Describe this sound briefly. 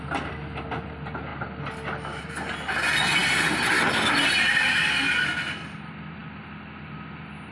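Diesel engines of heavy earthmoving machinery running with a steady low hum.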